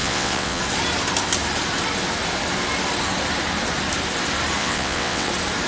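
Steady machine din of a garment factory floor, with industrial sewing machines running and a low hum. A couple of sharp clicks come about one and a half seconds in.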